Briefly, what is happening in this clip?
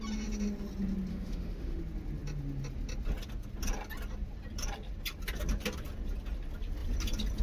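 A vehicle running over a rough dirt road bed, with a steady low rumble.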